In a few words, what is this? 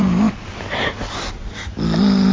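cat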